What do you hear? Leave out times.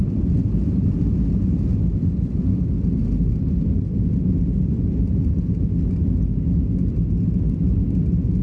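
Jet airliner's engines at takeoff power heard inside the cabin during the takeoff roll and liftoff: a loud, steady, deep rumble.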